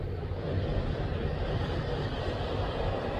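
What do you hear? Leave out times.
Three-bay covered hopper cars of a freight train rolling past: a steady rumble of steel wheels on rail that swells and eases a little now and then.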